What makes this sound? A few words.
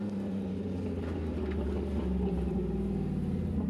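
jeep engine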